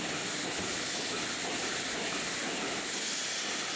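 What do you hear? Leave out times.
Milking parlour machinery running: a loud, steady hiss with a faint, regular pulsing, typical of a milking machine's vacuum line and pulsators at work.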